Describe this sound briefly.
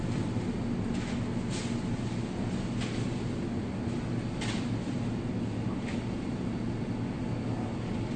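Steady low hum of supermarket refrigerated display cases and ventilation, with a few light clicks scattered through it.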